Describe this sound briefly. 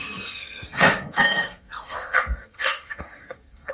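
Silicone spatula scraping and knocking against the inside of a glass blender jar as blackberry purée is scraped out. A short scrape comes first.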